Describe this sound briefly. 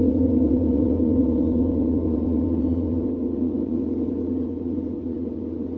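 A large gong ringing out after a single stroke, several steady overlapping tones with a shimmering, slowly fading sustain.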